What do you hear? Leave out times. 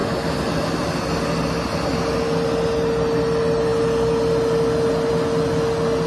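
Commercial wide-area walk-behind carpet vacuum running, its motor giving a steady hum with one held tone over a rush of air.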